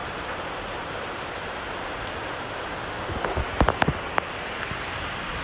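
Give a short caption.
Heavy rain falling steadily on garden plants and paving, an even hiss. A few sharp knocks close to the microphone cut through it.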